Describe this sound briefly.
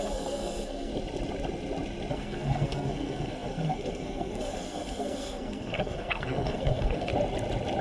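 Underwater sound of a scuba diver breathing through a regulator, with exhaled bubbles gurgling and rushing in a steady wash.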